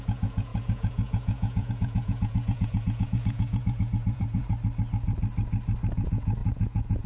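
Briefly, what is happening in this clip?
A 1978 Royal Enfield Bullet 350's single-cylinder four-stroke engine idling, with an even, steady beat from the exhaust.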